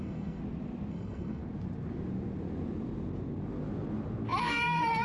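Steady rumble and hiss of a rigid bicycle rolling fast over wet pavement. Near the end a loud, high wavering cry cuts in and drops in pitch.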